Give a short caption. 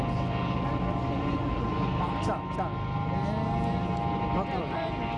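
Motorcade traffic at night: a steady engine drone with several steady high whining tones that run under the vehicles passing.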